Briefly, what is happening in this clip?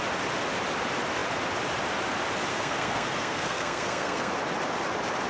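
Steady rush of wind and road noise from a moving motorcycle, blowing across the camera's microphone.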